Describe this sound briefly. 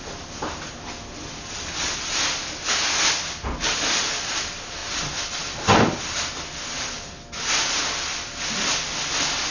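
A metal spoon clinking and scraping against ceramic serving plates.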